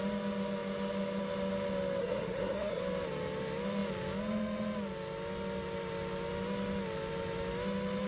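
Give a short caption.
FPV quadcopter's brushless motors and propellers whining, the pitch rising and falling together as the throttle changes.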